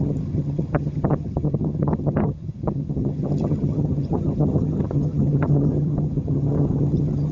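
Wind buffeting the microphone: an uneven low rumble with gusty crackles, easing briefly about two and a half seconds in.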